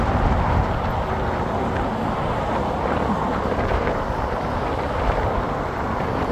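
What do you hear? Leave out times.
Heavy rain pouring steadily.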